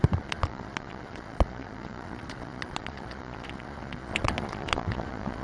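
Heavy rain falling as a steady hiss, with drops striking close to the microphone as irregular sharp taps that come more often in the second half.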